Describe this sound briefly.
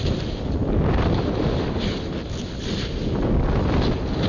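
Loud wind buffeting a helmet-mounted action camera's microphone on a fast snow descent.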